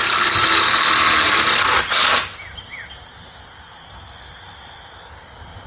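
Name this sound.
power tool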